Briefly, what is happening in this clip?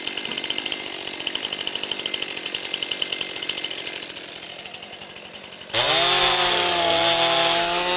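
Two-stroke Stihl chainsaws revving and cutting through mesquite brush. The engine pitch climbs to full revs, sags as the chain bites into the wood, and rises again.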